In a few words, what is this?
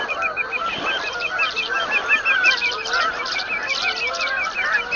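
geese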